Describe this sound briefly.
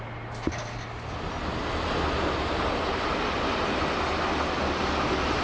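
Diesel works shunting locomotive running past at low speed.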